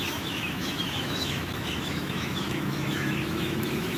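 Small birds chirping: many short, quick high calls repeated throughout, over a steady low background rumble.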